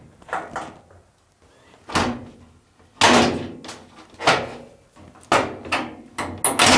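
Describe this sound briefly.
Samsung top-load washer's plastic top panel knocking and clunking against the cabinet as it is worked loose by hand: about ten separate sharp knocks.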